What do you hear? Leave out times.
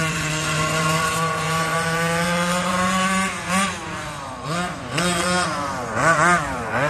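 The 30cc two-stroke gas engine of a 1/5-scale HPI Baja 5T RC truck being driven, revving up and down again and again as the throttle is worked. Its pitch rises and falls.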